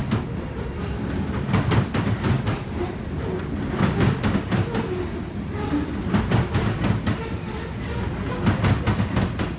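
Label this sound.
freight train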